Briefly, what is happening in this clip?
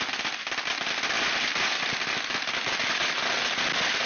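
Consumer ground fireworks going off.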